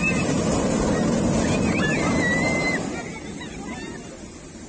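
Sea waves breaking on a sandy beach and the foam washing up the sand, loud for about three seconds and then dropping away to a softer wash.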